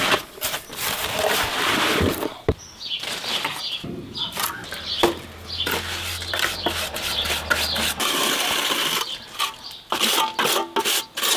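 Steel trowel scraping through gritty mortar in a plastic mixing tub, then scooping it and packing it in behind timber formwork. Uneven scrapes and clicks throughout, with a quick run of sharp taps and knocks near the end.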